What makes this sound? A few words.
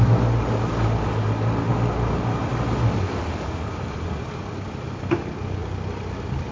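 boat engine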